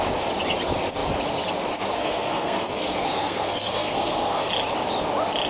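A bird calling: six short high notes about a second apart, growing louder toward the end, over steady background noise.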